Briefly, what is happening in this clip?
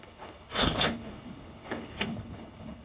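Scattered clicks and knocks of a door being handled.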